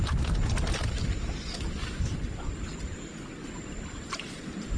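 Wind rumbling on the microphone at first, then water sloshing and splashing as a long-handled scoop net is worked through the water inside a bamboo fish trap, with a few light knocks.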